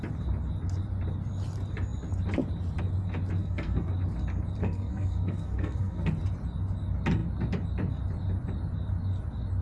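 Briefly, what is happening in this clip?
Backyard chicken-coop ambience.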